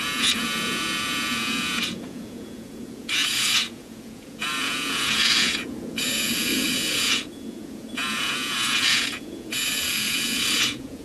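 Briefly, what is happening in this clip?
Drive mechanism of a carved wooden rope-skipping automaton running: a small motor and gears whirring with a high whine, pulsing in a regular rhythm as the rope turns.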